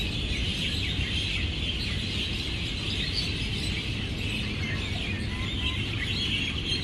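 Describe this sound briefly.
A dense chorus of many birds chirping and chattering continuously, over a low steady rumble of city background.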